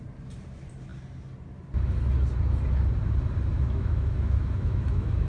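Low rumble of road and engine noise inside a moving bus, starting abruptly about one and a half seconds in. Before that, a quieter low steady hum.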